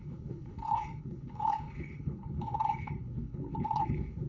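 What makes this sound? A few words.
drum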